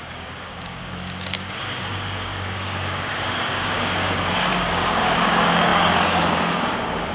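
A car driving past, growing louder and then fading, loudest about six seconds in.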